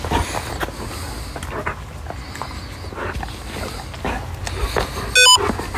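A dog moving about and snuffling, with faint rustling and steps, then a short, loud, high-pitched squeak a little over five seconds in.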